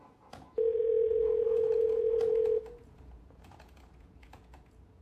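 Telephone ringback tone: one steady two-second ring as a call rings through to the other end. After it comes faint tapping of a computer keyboard.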